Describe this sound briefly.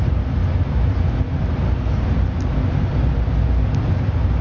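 A steady low rumble of background noise, with a few faint clicks as wires and plastic wire nuts are handled.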